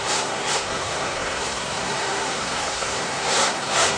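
Steel straight razor blade held against the spinning cloth wheel of a bench buffer: a steady hissing rub over the motor's run, swelling about twice a second near the start and again near the end as the blade is stroked along the wheel.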